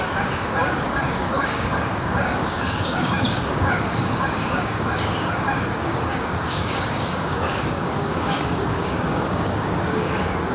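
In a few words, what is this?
animal calls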